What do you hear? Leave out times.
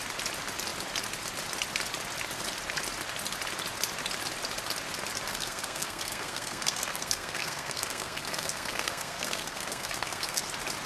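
Steady rain falling on a surface: an even hiss scattered with many sharp ticks of individual drops.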